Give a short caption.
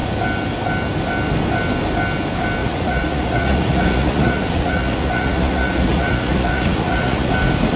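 JR Kyushu KiHa 47 diesel railcars running past at low speed, their diesel engines running and wheels clattering over rail joints.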